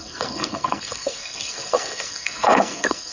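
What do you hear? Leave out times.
A few loud knocks and scrapes at irregular intervals.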